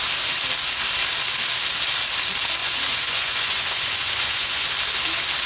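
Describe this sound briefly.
Asparagus sizzling in oil in a wok, a steady frying hiss.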